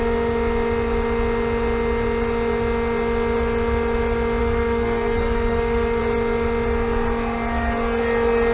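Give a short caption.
Pentair SuperFlo variable-speed pool pump running at a high speed setting.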